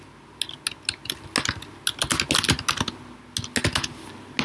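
Typing on a computer keyboard: quick, irregular runs of key clicks with short pauses between them, as a short phrase is typed.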